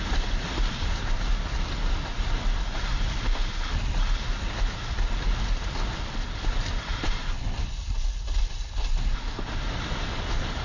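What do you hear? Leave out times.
Wind buffeting hard on the microphone of a windsurfing board camera, mixed with water rushing and slapping against the moving board.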